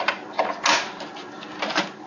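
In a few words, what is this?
plastic toy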